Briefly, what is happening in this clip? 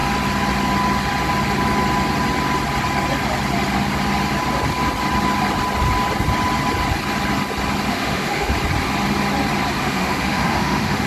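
A steady mechanical hum with a faint high tone running through it, like a fan or motor running.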